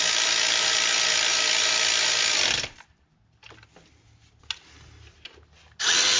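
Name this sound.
power drill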